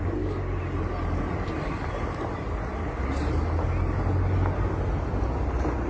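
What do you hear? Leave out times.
Steady low rumble of outdoor street noise: vehicle engines and wind on the microphone.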